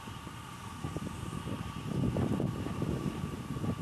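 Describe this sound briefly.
Small narrow-gauge steam locomotive working slowly.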